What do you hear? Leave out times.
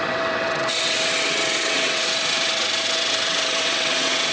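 Electric disc sander running with a steady hum.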